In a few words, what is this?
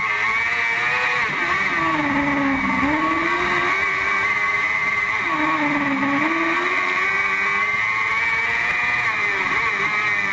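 race car engine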